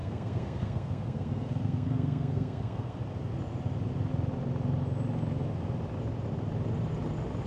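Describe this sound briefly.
Motorbike riding through busy city traffic: a steady engine hum and road noise, with the surrounding traffic mixed in.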